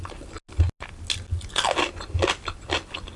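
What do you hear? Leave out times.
Close-miked chewing of crunchy breaded fried food: irregular crackles and mouth clicks as the mouthful is worked.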